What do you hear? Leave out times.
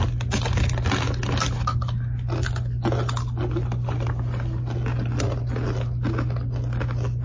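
Crunchy Takis rolled tortilla chips being chewed with the mouth close to the microphone.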